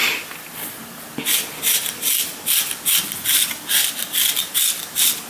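Pill comb scraping over a hand-knit wool sock to strip off pills and fuzz: short, faint, scratchy strokes at about three a second, starting a second in.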